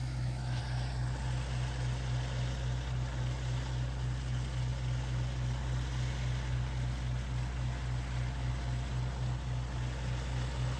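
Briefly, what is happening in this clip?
High-pressure water blasting pavement-marking removal machine at work stripping paint from concrete: a loud, steady low drone from the high-pressure pump and engine that pulses evenly, under the dense hiss of the water jets.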